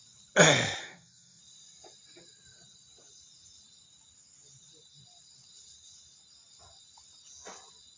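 Night insects, crickets or the like, chirring steadily at several high pitches. About half a second in, a single loud, brief thump stands out.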